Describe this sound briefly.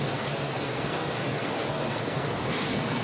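Fertilizer blending line machinery running steadily (elevator, conveyor and bagging machine), a loud continuous mechanical rumble with a steady low hum.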